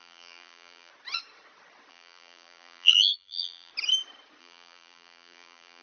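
Rainbow lorikeet calling: one short high-pitched call about a second in, then three quick, louder screeches in a row a little past the middle, the first the loudest.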